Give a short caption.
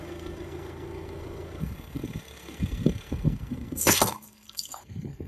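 A car's tyre rolling slowly over and crushing brittle objects, a stack of Oreo cookies among them, with loud crackling crunches over the steady hum of the idling engine. The crunching comes in four separate spells with quieter engine hum between, the last a run of sharp cracks.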